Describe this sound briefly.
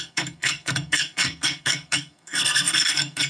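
Flat hand file rasping over a stainless steel nut clamped in a bench vise, in quick back-and-forth strokes.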